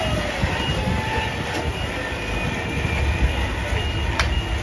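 Versalift cable placer truck running: a steady mechanical rumble from the engine and hydraulic drive as the basket is operated, with a faint high whine over it.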